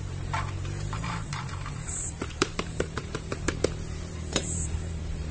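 A spatula scraping cooked rice out of a plastic colander and tapping against its rim and the pan, with a quick run of light clicks about two and a half seconds in, over a steady low hum.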